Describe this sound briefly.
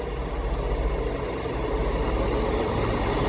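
Northern Class 158 diesel multiple unit running into the station.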